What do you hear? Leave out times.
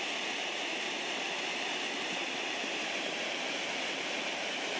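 Two TXF566 Fountain Rain firework fountains burning side by side, giving a loud, steady, rushing hiss as they spray their sparks.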